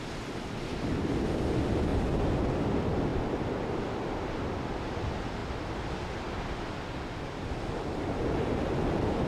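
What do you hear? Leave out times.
Pacific Ocean surf breaking on a beach and against a rocky point, a steady wash of white water that swells and ebbs in several long surges.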